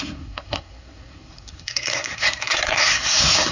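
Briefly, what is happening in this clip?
Book pages being turned by hand.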